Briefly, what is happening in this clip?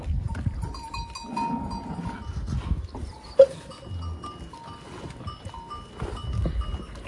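Flock of goats and sheep in a pen, with livestock bells ringing on and off and goats bleating now and then.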